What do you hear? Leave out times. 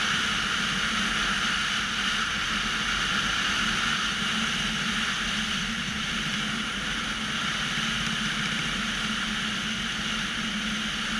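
Dirt bike engine running steadily while riding along a sandy track, heard from a camera mounted on the bike itself.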